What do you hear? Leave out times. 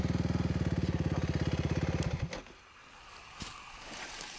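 Suzuki RMX450Z's single-cylinder four-stroke engine idling with an even pulse, overheated after a hard hill climb.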